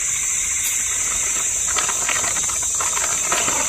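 Steady high-pitched insect chorus, with faint scuffling and rustling starting about halfway through.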